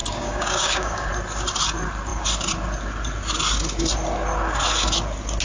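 Hand peeler blade drawn through apple skin: faint, short scraping strokes about once a second as the peel comes off.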